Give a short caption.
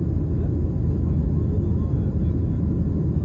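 Steady low rumble of an airplane in flight, heard from inside the cabin: the constant engine and airflow noise.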